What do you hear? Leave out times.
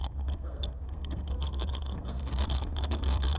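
Bicycle riding over a rutted dirt track.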